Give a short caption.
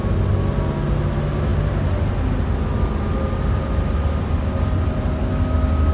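2008 New Flyer C40LFR natural-gas transit bus driving, heard from inside the passenger cabin.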